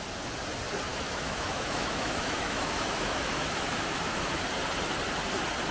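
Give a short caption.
Small waterfall cascading over rocks.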